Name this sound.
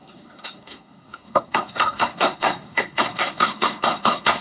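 hammer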